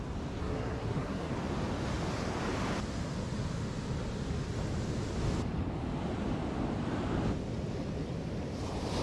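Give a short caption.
Ocean surf breaking on a beach, a steady rush of waves with wind on the microphone. The sound shifts abruptly a few times.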